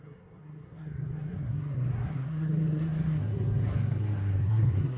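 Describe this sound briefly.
Engine rumble of a passing motor vehicle.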